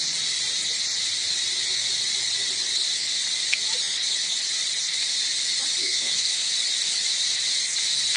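Insects droning steadily in a high-pitched, unbroken chorus, with a single sharp tick a little under four seconds in.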